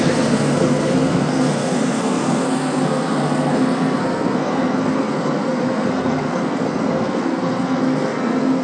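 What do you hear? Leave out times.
Train running noise heard along the side of a moving Taiwan Railway train, a steady hum that fades slowly.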